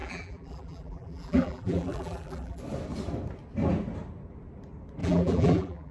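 Utility knife blade cutting and scraping at a thin cardboard box in several strokes. A sharp click comes about a second in, and the loudest stroke is near the end.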